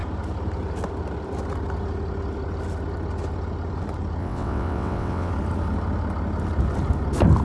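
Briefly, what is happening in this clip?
Jaguar XF's 3.0 V6 turbodiesel engine idling with a steady low hum.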